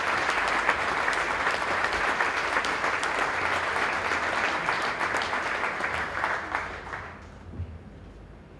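Audience applauding, the clapping fading away about six and a half seconds in.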